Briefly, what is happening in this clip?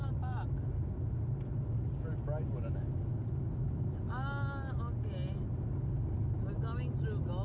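Steady low road and engine rumble inside the cabin of a moving Volkswagen Golf TSI, with snatches of conversation over it.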